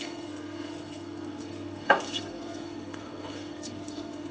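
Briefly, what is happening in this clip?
Hands stuffing whole mullet with a chopped herb-and-tomato filling: quiet handling and a few sharp clicks against the dishes.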